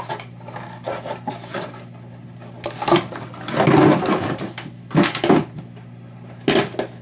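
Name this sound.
power drill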